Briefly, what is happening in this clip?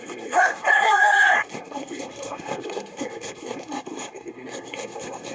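Cooked sweet potato rubbed against a metal box grater in repeated scraping strokes.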